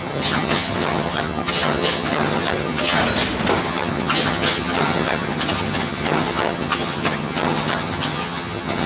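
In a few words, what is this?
cartoning machine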